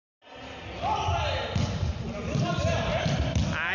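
Running feet thudding on a hard sports-hall floor, with players' voices calling out and echoing in the large hall; the sound starts about half a second in.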